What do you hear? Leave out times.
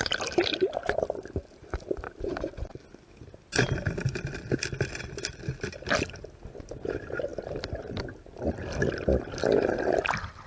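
Seawater sloshing, gurgling and splashing around a camera carried at the sea surface and dipped under, with many sharp clicks and knocks.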